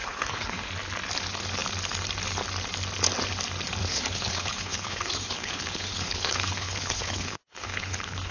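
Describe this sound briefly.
Chicken drumsticks deep-frying in soybean oil in a steel wok: a steady, dense crackle and sizzle of bubbling oil.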